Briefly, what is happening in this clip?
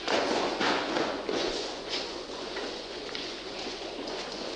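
Footsteps on a hard floor mixed with the rustle of bedding being handled.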